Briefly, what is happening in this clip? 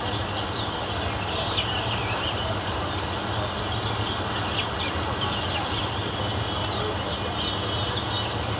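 Steady outdoor background noise from a distant crowd, with scattered faint high chirps and ticks throughout and a low hum underneath.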